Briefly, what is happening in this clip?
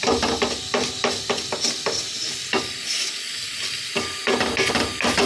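Wooden spatula stirring and scraping scrambled eggs in a steel wok, with many irregular knocks and scrapes of the spatula against the metal. The eggs sizzle steadily underneath as they fry over the gas flame.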